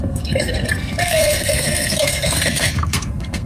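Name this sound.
pouring water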